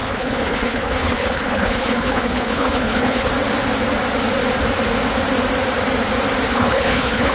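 Steady buzzing of a large honey bee colony, its nest in a brick wall cavity opened up and the bees disturbed.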